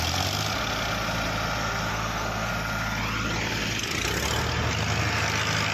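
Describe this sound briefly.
Diesel tractor engines of a New Holland 3600 and a Farmtrac 60 running under load, hauling a paddy-laden trolley bogged in a soft field.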